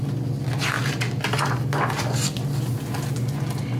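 Paper rustling as a page of a hardcover picture book is turned, a few brief rustles in the middle, over a steady low hum.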